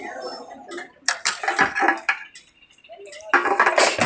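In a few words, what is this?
clatter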